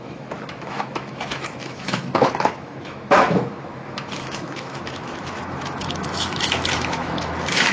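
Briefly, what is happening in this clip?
Plastic and foil wrapping crinkling and tearing as a sealed trading-card box is unwrapped and its foil-wrapped pack pulled open, with scattered clicks and knocks of the box and cutter on the table.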